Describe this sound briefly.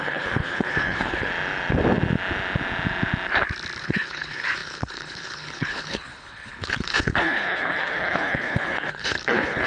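Two bulldogs playing together over a ball on grass: irregular scuffling, knocks and clicks over a steady hiss.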